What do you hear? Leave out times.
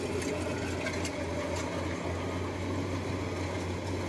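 Tracked rice combine harvester's diesel engine running steadily under load while it cuts and threshes standing rice.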